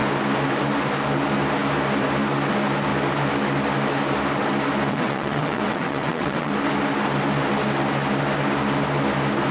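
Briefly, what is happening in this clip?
Large Mastercraft metal floor fan running steadily: an even rush of moving air over a constant low hum.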